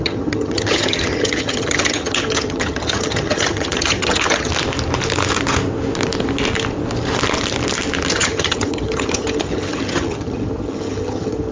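Close-up crinkling and crackling as nitrile-gloved hands handle plastic, a dense run of sharp crackles that dies down about ten seconds in.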